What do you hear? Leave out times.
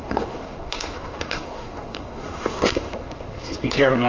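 Irregular small clicks and knocks from an 1858 Remington cap-and-ball revolver being handled during reloading, the cylinder and its parts worked by hand.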